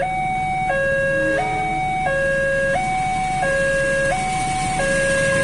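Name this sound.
level crossing siren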